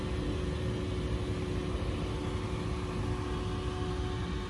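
Steady machine hum with a low rumble and one constant tone.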